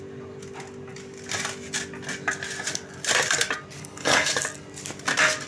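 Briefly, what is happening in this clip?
Kitchen knife slicing red onions on a stainless steel plate.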